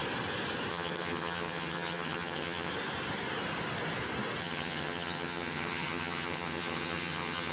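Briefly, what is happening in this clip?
Reservoir water gushing through opened dam gates down the spillway, a steady, unbroken rush of churning white water released to lower the flood level.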